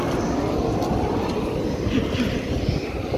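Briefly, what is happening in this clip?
Jet airliner passing low overhead on its landing approach.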